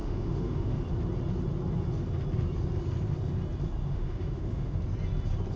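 Steady low rumble of a moving car's engine and tyres on asphalt, heard from inside the cabin.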